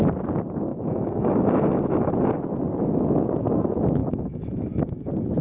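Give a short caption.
Wind buffeting the microphone.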